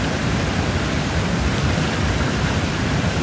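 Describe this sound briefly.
Steady rush of fast-flowing river water, an even noise that holds without a break.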